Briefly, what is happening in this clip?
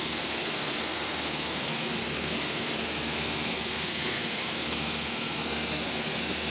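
Beechcraft Duchess twin piston engines and propellers droning steadily, heard loud inside the cabin, with a regular low throb running under the noise.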